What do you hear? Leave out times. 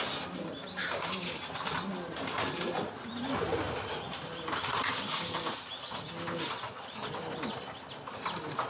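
Domestic pigeons cooing over and over, with occasional wing flaps and a few sharp knocks.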